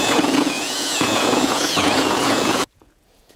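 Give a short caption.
Power drill with a paddle mixer stirring a wet mash of paper pulp and wood shavings in a bucket, its motor whine wavering with the load.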